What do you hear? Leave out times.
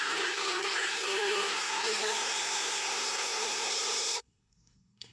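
VEVOR magnetic drill motor whining steadily as its annular cutter bores through the steel frame.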